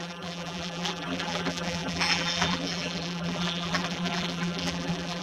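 Cloth rag rubbing over the greasy metal cylinder of a breaker hammer as it is wiped clean, with a cluster of light metallic clinks about two seconds in, over a steady low background hum.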